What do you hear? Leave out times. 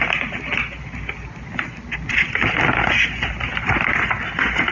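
A sheet of origami paper being folded and creased by hand, rustling and crinkling in irregular bursts with short sharp crackles.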